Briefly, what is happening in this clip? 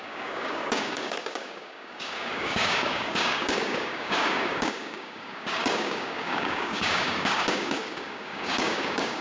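Aerial firework display.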